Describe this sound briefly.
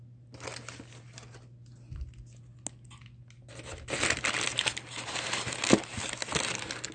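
Paper food bags, tissue-paper liners and paperboard chicken boxes crinkling and rustling as they are unwrapped and opened, in irregular bursts with sharp taps and clicks between.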